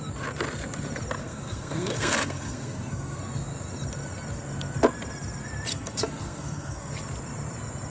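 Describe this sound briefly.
Steady low outdoor hum with scattered clicks and knocks while the RC jet ski is handled.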